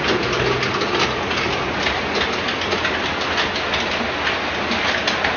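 Model train running on the layout: a steady rolling noise with many light, irregular clicks of the wheels over the rail joints.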